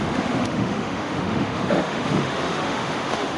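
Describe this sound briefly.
Whitewater rushing steadily through a concrete rapids channel, with wind buffeting the microphone.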